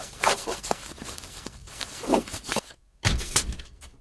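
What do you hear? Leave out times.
Nylon stuff sack rustling and scraping as it is handled and pushed across a pickup's tailgate, in irregular bursts.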